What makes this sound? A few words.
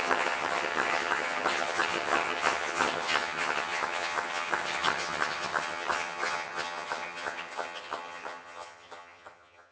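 audience applause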